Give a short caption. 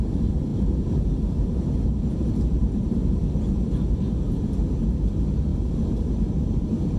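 Steady cabin noise of an Airbus A320 in flight, heard inside the cabin from a window seat by the wing: even engine and airflow noise, deep and constant, with a faint steady hum above it.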